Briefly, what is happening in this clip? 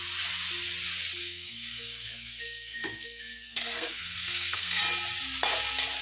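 Soya chunks in onion-tomato masala sizzling as they fry in a non-stick kadai while a flat spatula stirs them.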